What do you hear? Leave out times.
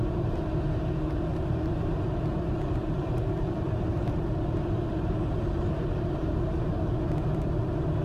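Loud, steady road-traffic noise picked up by a webcam microphone, overloaded and distorted.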